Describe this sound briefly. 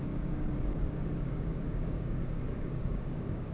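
Scania DC9 230 hp five-cylinder diesel of a Scania K230IB coach running on the move, with a steady low engine drone.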